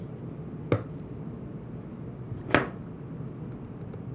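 Two short clicks, the second louder, as hands work the new starter rope through the lawnmower recoil starter's plastic housing and pulley, over a faint steady room hum.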